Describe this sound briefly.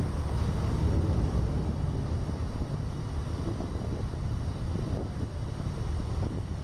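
Passenger motor ship's diesel engine running steadily at low speed while coming in to moor, heard from the deck with wind on the microphone.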